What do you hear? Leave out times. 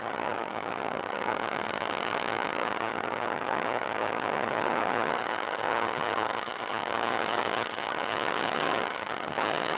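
Steady noisy din of a locomotive repair shop.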